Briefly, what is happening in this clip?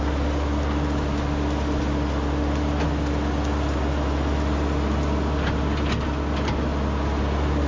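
Caterpillar 312 hydraulic excavator's diesel engine running steadily under load as the machine pushes through brush, with a constant low drone. Scattered short sharp cracks of branches breaking come now and then over the engine.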